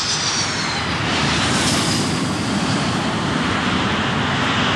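Jet aircraft engine noise: a dense, steady rush that swells over the first two seconds and then holds, with a high whine sliding down in pitch at the start.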